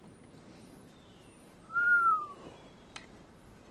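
A single short whistle about two seconds in, rising slightly and then falling in pitch, over faint woodland background, with one faint click a second later.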